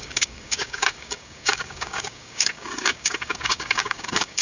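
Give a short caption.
Many small, irregular clicks and taps from the metal case and screws of a Merlin helicopter control display unit being handled and taken apart by hand.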